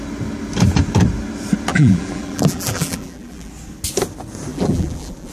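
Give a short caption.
Handling noise inside a car: scattered clicks, knocks and rustles.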